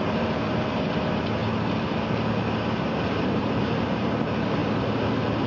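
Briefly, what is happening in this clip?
High-pressure water jet blasting sideways from a jet perforating tool: a loud, steady rushing hiss that does not let up, with a low steady hum underneath.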